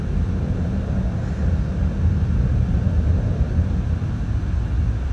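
Steady low rumble of outdoor background noise, with a faint click right at the start.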